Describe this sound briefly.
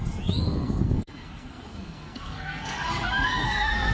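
Old wooden scenic-railway roller coaster train rumbling along its track.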